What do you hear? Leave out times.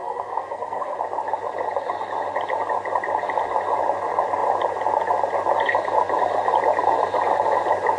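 Steady bubbling water noise from a fish tank.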